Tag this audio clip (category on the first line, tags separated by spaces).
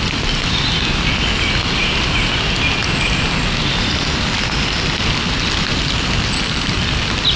Soundscapes > Nature
artistic-intervention Dendrophone modified-soundscape natural-soundscape nature raspberry-pi sound-installation soundscape weather-data